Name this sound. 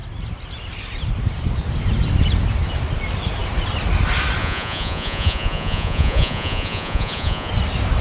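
crickets and birds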